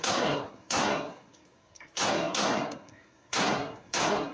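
Six 9mm pistol shots from an Arex Delta L Gen 2, fired as three controlled pairs: the two shots of each pair about half a second apart, the pairs about a second and a half apart, each shot echoing briefly in an indoor range bay.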